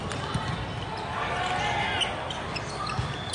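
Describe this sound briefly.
Indoor volleyball match in a large echoing hall.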